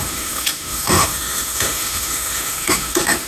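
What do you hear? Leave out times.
Metal spoon stirring and scraping ground beef in sauce around a frying pan.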